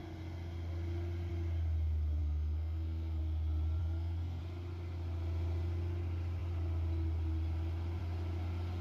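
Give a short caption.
Hino Ranger FM 260 JD truck's six-cylinder diesel engine pulling slowly at low revs over a muddy dirt road.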